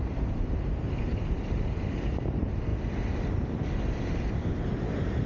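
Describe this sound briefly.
Road noise from a car driving through city traffic, with wind rushing over the camera microphone.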